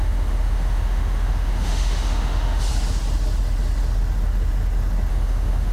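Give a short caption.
A vehicle driving, with a steady low rumble of engine and road noise.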